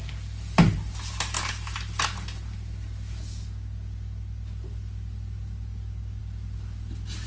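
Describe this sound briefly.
Kitchen drawers and cupboards being handled: scattered clicks and knocks.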